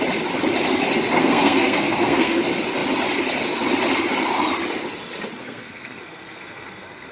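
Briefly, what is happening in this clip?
Passenger train approaching and passing close by.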